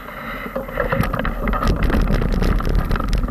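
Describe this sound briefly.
Mountain bike tyres rolling and crunching over loose gravel and slate rock, the bike rattling and clattering over the bumps, with wind buffeting the camera microphone. The sound drops away briefly a few times.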